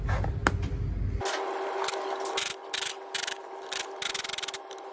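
Ratchet wrench clicking in short runs as the Allen bolts of a clutch pressure plate are slackened off, with a fast run of clicks near the end. A low rumble cuts off suddenly about one and a half seconds in.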